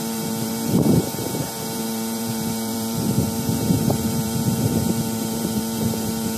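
Air compressor running with a steady hum while compressed air hisses through a pneumatic vacuum bleeder that is drawing old, dark fluid out of the clutch slave cylinder through its open bleeder valve. A few short, irregular bursts of lower sound rise over the steady noise, the loudest about half a second in.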